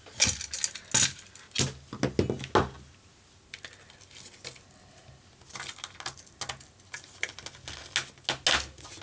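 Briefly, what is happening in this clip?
Irregular clicks and knocks of small RC-kit parts and a battery pack being handled and fitted on a workbench.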